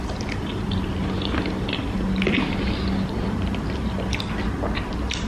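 A person chewing French fries close to the microphone: quiet, scattered mouth clicks and smacks, with a slightly louder one about two seconds in.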